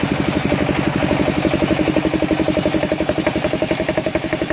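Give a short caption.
Homemade engine-driven circular sawmill ripping a coconut log lengthwise: the engine runs steadily with a fast, even knocking beat under the sound of the blade cutting the wood.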